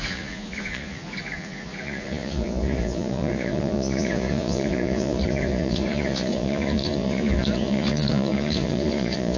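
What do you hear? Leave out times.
Outdoor ambience.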